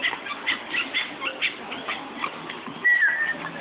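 Small birds chirping faintly, with quick short calls throughout and one brief whistled note that falls in pitch about three seconds in.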